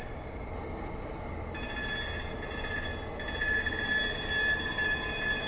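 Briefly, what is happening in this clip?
Muni light rail train approaching through the subway tunnel: high steel-wheel squeal that comes and goes in several stretches over a low rumble, the sound growing louder.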